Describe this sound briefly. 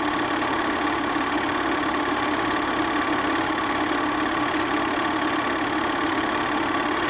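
8mm film projector running with a steady mechanical whirr and fast clatter.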